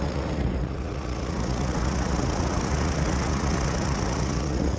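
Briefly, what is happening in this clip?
Powered parachute's engine and pusher propeller running steadily in flight, its note shifting a few times, over a constant rush of air noise.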